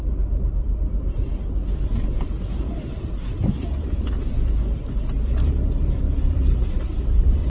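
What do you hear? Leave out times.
Car engine running and tyres rolling over a grass and dirt track, heard from inside the cabin as the car starts back up a slope: a steady low rumble.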